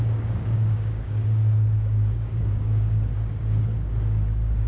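Outboard motor of a small dinghy running at a steady speed, a constant low drone, with water rushing past the hull.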